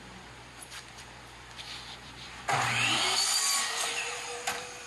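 A sliding miter saw switches on about halfway through: its motor whines up to speed, and the blade cuts through a wooden board in a loud burst. The cut dies away while the blade keeps spinning with a steady whine.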